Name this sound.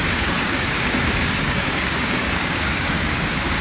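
cable extruder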